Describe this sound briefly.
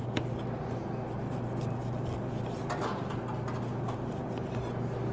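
A steady low hum runs throughout. Over it, a chef's knife cuts through pineapple rind onto a wooden cutting board.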